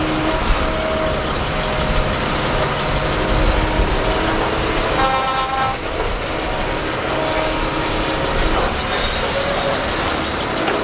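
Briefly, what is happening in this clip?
Kobelco SK200 excavator working: its diesel engine runs steadily under load.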